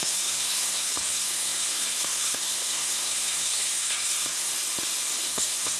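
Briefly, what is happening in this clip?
A few sharp clicks as a disc is fitted to a handheld angle grinder.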